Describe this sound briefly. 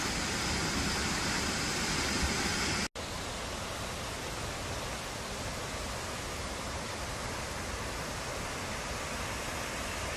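Steady rushing roar of a waterfall, Rainbow Falls.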